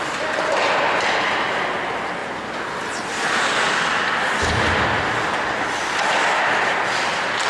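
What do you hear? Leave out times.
Ice hockey play in an indoor rink: skate blades scraping the ice in repeated swells.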